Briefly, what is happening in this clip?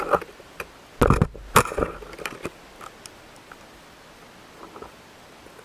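Underwater sounds.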